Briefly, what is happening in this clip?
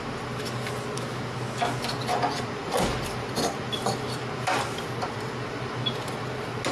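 A heavy UPS battery pack in a metal tray is pushed home into the UPS chassis.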